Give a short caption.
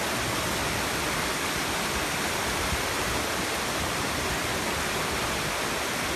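Water rushing steadily over the rocky ledges of a river cascade, a constant even noise.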